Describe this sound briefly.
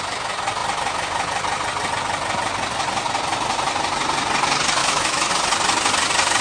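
David Brown 1212 tractor's diesel engine running steadily at idle.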